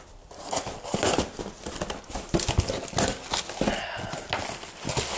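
Cardboard shipping box being cut and opened by hand: an irregular run of knocks, scrapes and rustles of cardboard.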